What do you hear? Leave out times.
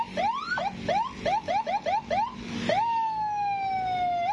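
Custom Senken police-escort siren sounding from its speaker under the bonnet, stepping through several tones: rising chirps that quicken, two long falling sweeps, a rapid pulsing horn-like tone, and a slow wail that rises and falls.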